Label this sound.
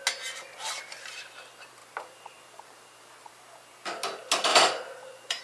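ceramic tile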